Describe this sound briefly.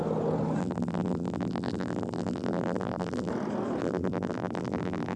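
The Bardahl Special, an unlimited-class propeller air racer of about 3,000 hp, flying past at racing speed. Its piston engine makes a steady drone.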